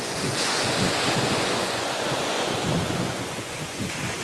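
Ocean surf breaking and washing up a sandy beach in a steady wash, with wind rumbling on the microphone.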